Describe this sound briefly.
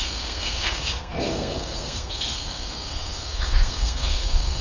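Aerosol spray paint can hissing as red paint is sprayed in strokes.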